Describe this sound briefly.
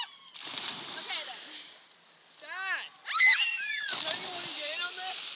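People jumping off a rock ledge into the sea.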